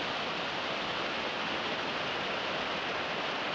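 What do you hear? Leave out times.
Mountain waterfall of the Yauzlar river rushing steadily over rock: a continuous, even hiss of falling water.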